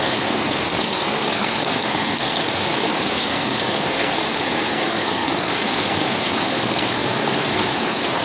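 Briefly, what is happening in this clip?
Rain falling steadily on a flooded concrete courtyard: an even, unbroken hiss of drops splashing on standing water and walls.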